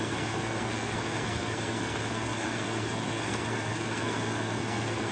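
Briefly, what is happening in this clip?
Air conditioner running: a steady, unchanging mechanical hum.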